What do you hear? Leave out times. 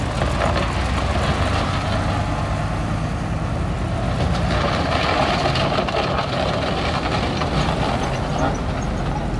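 Heavy diesel earthmoving machinery running: a Kobelco SK200 crawler excavator working beside a dump truck.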